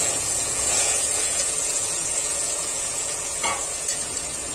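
Marinated mutton sizzling in hot oil in a pressure cooker as it is stirred with a perforated metal spoon, a steady hiss. Twice near the end, a short sharp click stands out.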